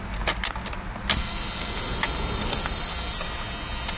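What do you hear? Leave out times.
Ignition key of a Jeep Cherokee XJ being cycled with the engine off, giving a series of sharp clicks.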